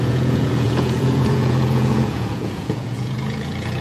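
Off-road 4x4's engine running steadily as it drives through mud, its note easing off a little past two seconds in and picking up again near the end.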